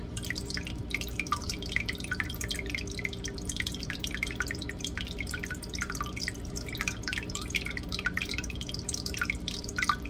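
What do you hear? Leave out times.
Aquarium water trickling and dripping without a break, a quick, irregular patter of small drips over a steady low hum.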